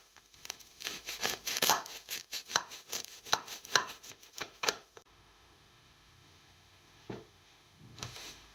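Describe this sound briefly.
Knife cutting through a crisp baked yufka pastry in an aluminium foil tray.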